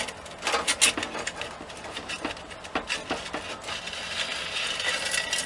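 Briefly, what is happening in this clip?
Glass panes and a rusty metal frame being taken apart by hand: scattered clinks, knocks and scrapes of metal and glass.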